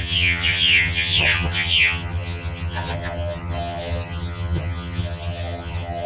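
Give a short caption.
Steady high-pitched insect drone.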